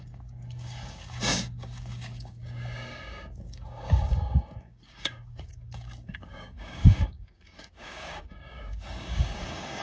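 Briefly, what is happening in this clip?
A person eating instant ramen: slurping and chewing noodles, with wooden chopsticks scraping and tapping against the inside of the cup in short irregular clicks. A low steady hum runs underneath.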